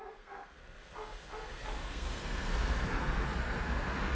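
PKP Intercity Pendolino, an ED250 electric high-speed train, approaching and passing at speed. A rushing of air and wheels swells about two seconds in into a loud, steady rumble. A few short high tones sound near the start.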